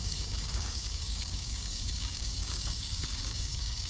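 Steady hiss with a low rumble from a lit camp stove burner heating margarine in a cast iron skillet, with a few faint plastic-bag crinkles.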